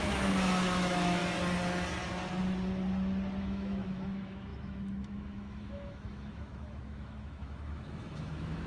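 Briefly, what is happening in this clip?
Diesel garbage truck engines: a McNeilus front-loader drives past.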